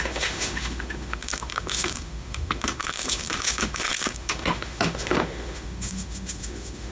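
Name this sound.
plastic wrap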